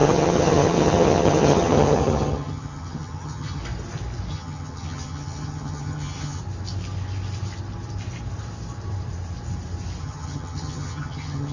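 Water poured from a glass jar onto a planted shrub's soil and gravel, a steady splashing pour that stops about two and a half seconds in. After it a low steady hum remains, with a few faint ticks.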